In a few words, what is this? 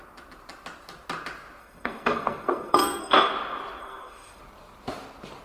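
knocking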